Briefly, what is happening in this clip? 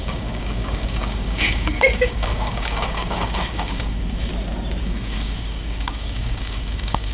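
Tricycle's plastic wheels rolling over an asphalt driveway as it is pushed, a steady rough rolling noise with a few sharp clicks.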